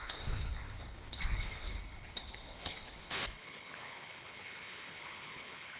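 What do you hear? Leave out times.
Eerie ambient sound: water trickling, with ringing pings, sharp knocks and low rumbles.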